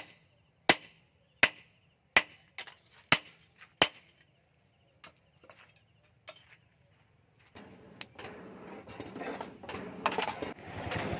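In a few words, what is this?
forging hammer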